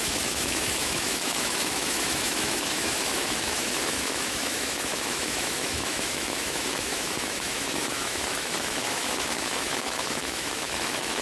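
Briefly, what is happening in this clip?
Heavy rain falling, a steady even hiss with a few small sharp ticks from nearby drops.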